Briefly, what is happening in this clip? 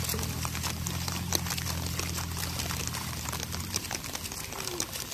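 Muddy water splashing and sloshing as a bamboo ladder leveller is dragged through a flooded paddy field.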